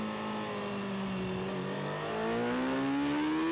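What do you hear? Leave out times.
Racing motorcycle engine heard onboard at high revs.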